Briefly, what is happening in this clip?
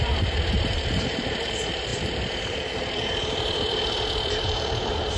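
Class 150 Sprinter diesel multiple unit's underfloor diesel engines rumbling low.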